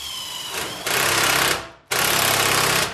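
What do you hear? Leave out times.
Cordless drill-driver driving screws into galvanized steel dust-collection duct fittings. Its motor whine builds and wavers.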